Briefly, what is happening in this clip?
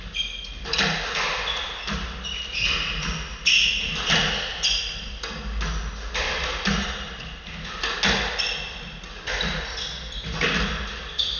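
Squash rally.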